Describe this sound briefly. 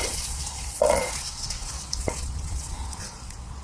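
Mushroom pepper fry sizzling faintly in the pan.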